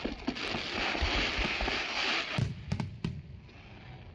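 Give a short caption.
Fireworks display.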